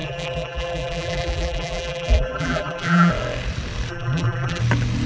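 Home-built CatFish water pump, an electric pump run from a portable battery power station, running with a steady hum.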